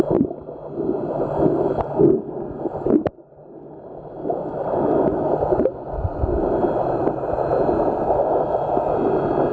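Water gurgling and sloshing around a camera held just under the sea surface, a muffled, bubbly underwater noise that briefly drops away about three seconds in.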